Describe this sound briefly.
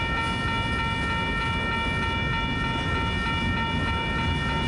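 Freight train of tank cars, hoppers and boxcars rolling past close by: a steady, loud rumble of wheels on rail, with a steady high-pitched whine of several tones held over it throughout.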